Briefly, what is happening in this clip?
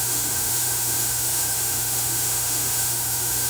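Airbrush spraying paint with a steady hiss over the steady hum of a spray booth's exhaust fan.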